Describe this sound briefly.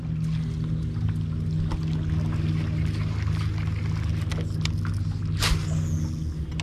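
Bass boat motor running at a steady low hum.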